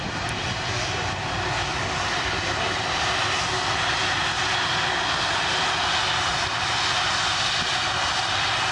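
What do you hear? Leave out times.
Jet engines of a twin-engined airliner running steadily at taxi power as it turns on the runway: a continuous rushing noise with a faint high whine.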